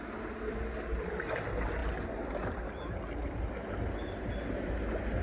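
Water rushing down an enclosed tube water slide with a rider sliding through it: a steady, even noise of running and splashing water.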